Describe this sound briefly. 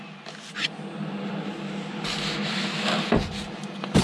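Handling noise from covered balsa wing panels being moved about in a foam-lined cardboard box.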